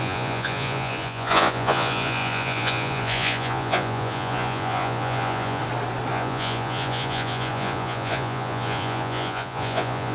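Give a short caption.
Felt-tip marker rubbing and scratching across paper in short strokes.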